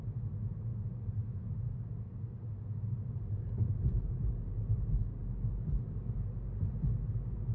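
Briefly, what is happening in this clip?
A car driving: a steady low rumble of engine and road noise.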